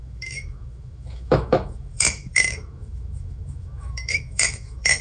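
Aluminium-handled balisong being flipped and handled: sharp metallic clacks and clinks as the handles swing against each other and the blade. The clacks come in two groups, a few in the first half and a quicker cluster near the end.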